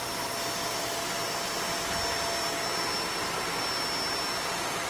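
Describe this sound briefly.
Stick vacuum cleaner running steadily as it sucks cat litter granules off a wood floor: an even rush of air with a steady high whine from the motor.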